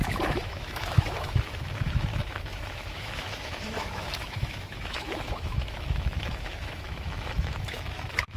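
Water sloshing and dripping with small irregular splashes as a long gill net is pulled in hand over hand through shallow water, over a low rumble of wind on the microphone.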